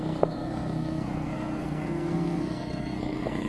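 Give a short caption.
Large electric RC plane, a Seagull Decathlon 122" with a Scorpion outrunner motor turning a 28x13 propeller, droning in flight overhead, its pitch rising and falling a few times, over a steady low rumble.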